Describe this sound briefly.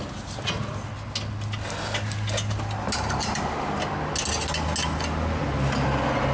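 Scattered metallic clicks and clinks of hand tools on a new brake caliper as its bolts are threaded in and run down, over a low steady hum.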